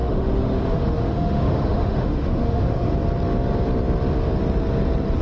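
CFMOTO 300SS single-cylinder engine pulling hard under acceleration, its pitch rising steadily, with a brief dip at an upshift about two seconds in. Heavy wind rumble on the helmet-camera microphone runs underneath.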